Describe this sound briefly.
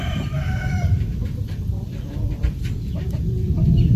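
A rooster crows.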